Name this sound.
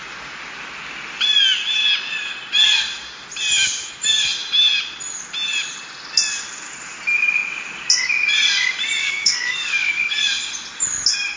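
bird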